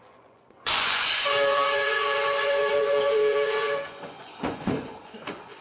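A sudden loud blast of hissing air with a steady horn-like chord, starting about half a second in and lasting about three seconds: a haunted-house scare effect. A few sharp knocks follow.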